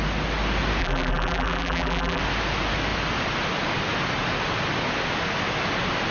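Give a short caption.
Steady rushing noise, like wind or surging water.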